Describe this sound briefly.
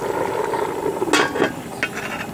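Large aluminium stockpot of boil up bubbling steadily at a boil on a gas burner, lid off, with metal tongs clinking against the pot from time to time as pork and sausages go in and are stirred.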